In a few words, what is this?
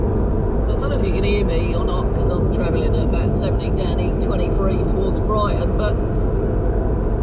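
car interior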